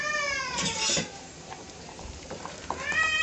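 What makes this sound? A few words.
cat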